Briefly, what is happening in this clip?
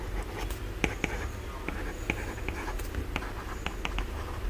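Nickel-plated alloy stylus nib tapping and sliding on a tablet's glass screen while writing by hand: faint, irregular light ticks, with two short scratchy swishes.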